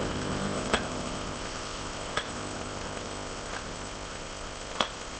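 Soft, short clicks at a steady pace, about one every second and a third, over a constant electrical hum and hiss.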